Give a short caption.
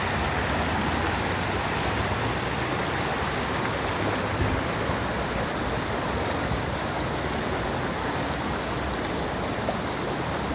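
Shallow mountain river (the Silinka at low water) rushing over a stony bed.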